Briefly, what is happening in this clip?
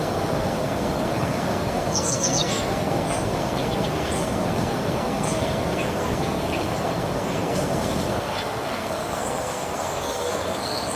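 Short, high bird chirps and twitters come here and there over a steady low background noise.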